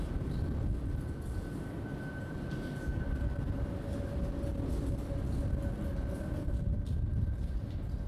Rivierenbuurt-Zuid, L' Aia, Paesi Bassi - Windy tunnel under trains and next to cars
I was under the bridge in a very windy day. It seems like two trains above and a few cars next to me came by. I used my Zoom H2n without wind protection. The microphone was set pretty close to the ceiling on a column.